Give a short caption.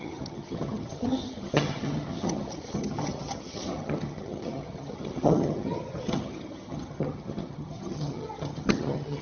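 Indistinct background talk in a room, with several sharp knocks and clicks along the way.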